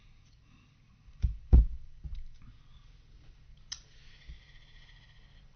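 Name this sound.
thump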